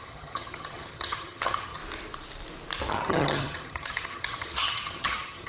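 Mustard and cumin seeds spluttering in hot oil and butter in a kadhai, the tadka stage: many scattered small sharp pops. There is one louder knock about two and a half seconds in.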